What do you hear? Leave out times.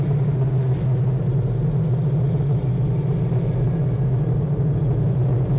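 Loud, steady low rumble of an electric train running.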